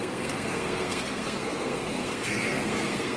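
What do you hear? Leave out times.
Popcorn coating machine and sifter running in a steady mechanical din, with coated popcorn pouring and rattling onto the sifter's stainless-steel tray.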